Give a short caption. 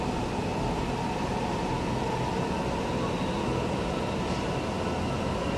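MRT metro train running along the line, heard from inside the passenger carriage: a steady rumble and rush of running noise with a faint high whine.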